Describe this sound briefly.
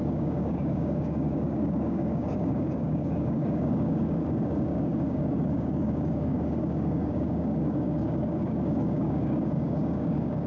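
Steady cabin noise of a Boeing 737-800 in flight, heard from a window seat: an even, low roar of airflow and CFM56 jet engines with a faint steady hum running through it.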